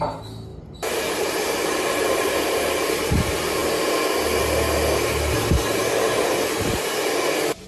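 Hand-held hair dryer blowing on high, switched on about a second in and cut off abruptly near the end, with a couple of soft knocks from handling.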